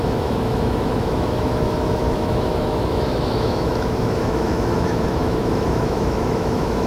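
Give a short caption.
Steady background hum and low rumble, with a few faint constant tones, on a small home cassette recording between spoken sentences.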